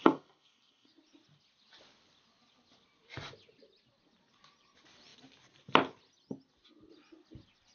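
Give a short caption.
Large curved kitchen knife cutting through tomatoes and striking a wooden cutting board.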